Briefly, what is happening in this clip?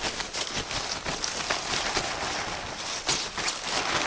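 Sleeping bags rustling and swishing with many small crinkles as one is worked inside the other to layer them.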